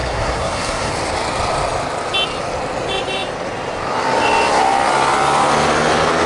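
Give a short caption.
Motorcycle riding on the road: steady wind and road noise.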